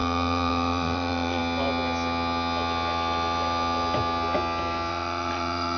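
Electric motor of a Johnson 40 hp outboard's power trim/tilt pump running steadily, moving the motor on its tilt. This is the rebuilt pump working again after a new poppet valve and a freed-up bypass valve.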